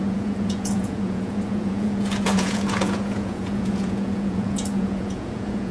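Barely thawed raspberries being handled and set into a clear trifle bowl: a few soft, squishy touches and light clicks, the busiest about two and a half seconds in, over a steady low hum.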